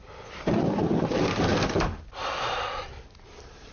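Scuffling and scraping of a person moving close to the microphone on a dirt floor, ending in a sharp knock about two seconds in. A softer hissing noise follows.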